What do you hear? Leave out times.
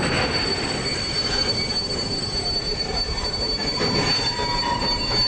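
Long freight train of sliding-wall covered wagons rolling past on a curve: a steady rumble of wheels on the rails.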